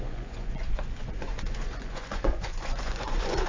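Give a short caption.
Foil wrappers of trading-card packs crinkling and rustling as they are handled, with a few soft knocks of the cardboard box and packs on the table.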